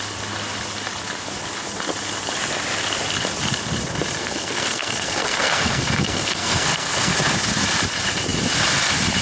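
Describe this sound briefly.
Wind buffeting the microphone of a camera moving down a ski slope, mixed with the hiss of sliding over snow.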